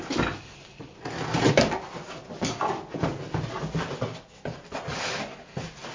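A cardboard box being slit open and handled: irregular rustles, scrapes and light knocks of cardboard flaps and the box being set down on a metal machine table.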